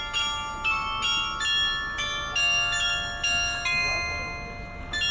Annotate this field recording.
Under the heat of midday in Ventspils bazaar. Carillon. Sennheiser ambeo headset recording